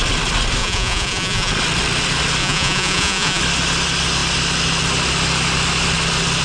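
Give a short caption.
Honda Freeway 250 scooter's single-cylinder engine running under way, with loud wind and road noise on the bike-mounted microphone and the engine note shifting as the speed changes.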